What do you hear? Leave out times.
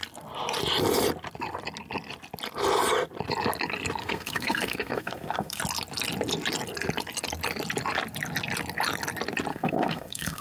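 Close-miked slurping and wet chewing of thick Chinese glass noodles in spicy malatang broth, with many small sticky clicks and smacks.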